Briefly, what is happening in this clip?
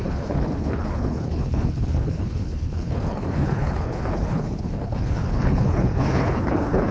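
Suzuki Gixxer 155's single-cylinder engine running steadily under way, with wind rushing over the microphone.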